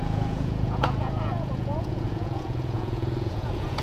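A motorbike engine running steadily close by, with one sharp knock about a second in.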